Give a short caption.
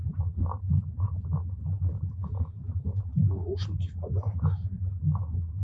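Steady low rumble of a moving train carriage, with small irregular clicks and rustles of hands handling and untangling a pair of plastic earphones.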